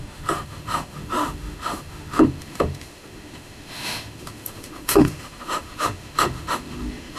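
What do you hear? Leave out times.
BeaverCraft AX1 hatchet's convex blade, choked up at the head, shaving and scraping a small stick of wood against a stone floor: a quick, uneven run of scraping strokes.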